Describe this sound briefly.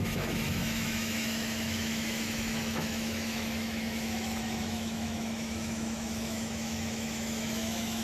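Small quadcopter drone's motors buzzing steadily in flight, the pitch wavering as the throttle changes.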